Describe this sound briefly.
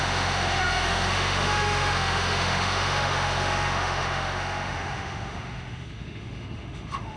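A Massey Ferguson garden tractor's engine running steadily under load as it pulls a moldboard plow through sod.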